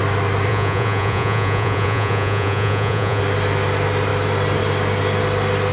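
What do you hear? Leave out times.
Engine-room machinery of an old ship, its diesel engines, running with a steady, unchanging low drone and a constant hum.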